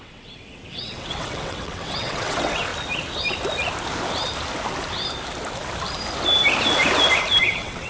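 Birds chirping, short high calls repeated about once a second, some with quick falling notes, over a faint wash of gently lapping water.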